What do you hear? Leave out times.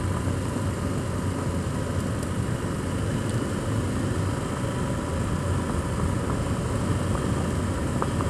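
Adventure motorcycle riding at a steady pace on a loose gravel track: the engine runs evenly under a steady rush of tyre and road noise.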